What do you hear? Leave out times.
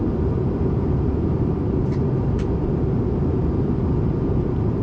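Steady cabin noise of a CRJ-550 regional jet in flight, heard inside the cabin.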